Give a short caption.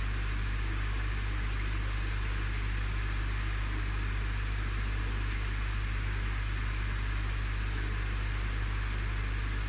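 Steady low mechanical hum with an even hiss over it, the background hum of equipment.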